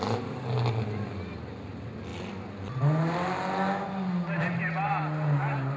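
A four-cylinder Pure 4 race car's engine comes up about three seconds in, rising in pitch and then running steadily, with people talking over it.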